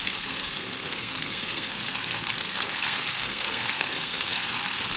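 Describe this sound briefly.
Cubes of thick deep-fried tofu (atsuage) sizzling in hot oil in a frying pan.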